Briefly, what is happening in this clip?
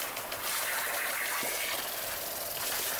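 Revolving lawn sprinkler running: a rapid, steady ticking.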